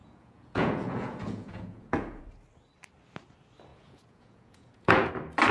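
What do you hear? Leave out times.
Several loud knocks and thuds of wooden boards being handled and set down.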